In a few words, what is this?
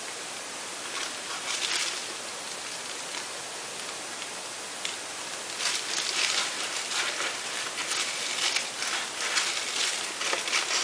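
plastic gloves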